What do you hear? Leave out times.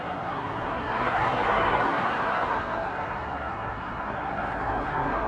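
Background ambience of passing traffic: a low rumble.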